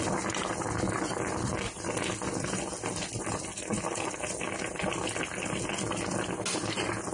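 Pot of beef, potatoes and onion in water bubbling on the stove, a steady low bubbling hiss with a few sharp clicks and pops.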